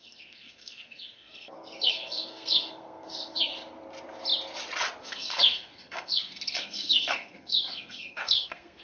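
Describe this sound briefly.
Small birds chirping over and over.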